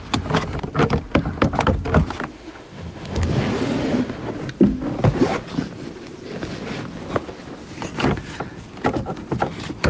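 Irregular plastic clicks, knocks and rubbing as an Audi TT Mk1 instrument cluster is handled and wriggled in its dashboard opening to reach the multi-plugs behind it. A longer scraping rustle comes about three and a half seconds in.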